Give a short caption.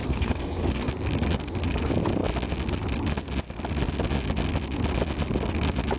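Wind noise on the microphone over road noise from a bicycle riding along a tarmac lane, with frequent small knocks and rattles from bumps in the road.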